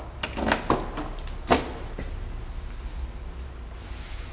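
Key working in the trunk lock of a Honda sedan, a few small clicks, then the trunk latch releasing with one sharp click about one and a half seconds in.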